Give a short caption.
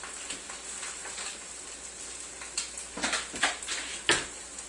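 A cat's paws tapping and scratching at a stainless steel refrigerator door in scattered light taps, with a quicker, louder run of taps late on.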